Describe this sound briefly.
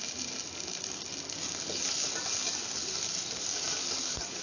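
Curry leaves, garlic and ginger sizzling in hot oil in a stainless steel pot while a spoon stirs them.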